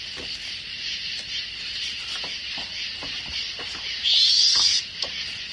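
A cicada gives a loud buzz lasting about a second, some three and a half seconds in, over a steady high insect drone. Scattered light taps and clicks come from a puppy's claws on wooden deck boards.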